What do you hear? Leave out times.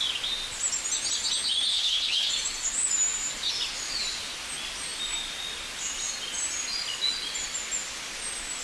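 Birds chirping and trilling: many short, high calls overlapping throughout, fairly faint over a soft hiss.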